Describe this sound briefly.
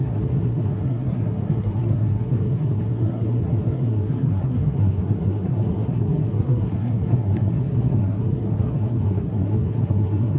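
Jet airliner cabin noise in flight: a steady, loud low rumble of engines and airflow heard from inside the cabin.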